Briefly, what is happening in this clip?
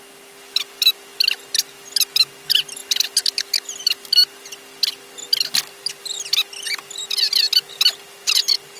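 Fast-forwarded sound: rapid runs of short high-pitched chirping squeaks with a few brief pauses, over a steady hum.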